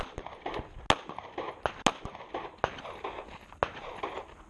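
A string of pistol shots from a compact back-up pistol, fired one at a time at an unhurried pace of about one shot a second, each a sharp crack.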